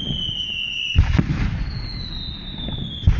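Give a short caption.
Daytime aerial fireworks going off in quick succession.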